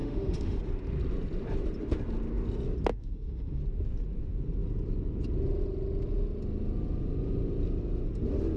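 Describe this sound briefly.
Toyota 1UZ V8 in a Nissan S13 drift car running, heard from inside the cabin.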